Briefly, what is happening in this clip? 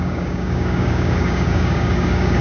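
Large machinery engine running steadily at a constant pitch.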